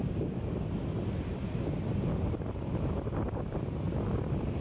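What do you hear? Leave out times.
Wind buffeting the microphone over the steady wash of ocean surf.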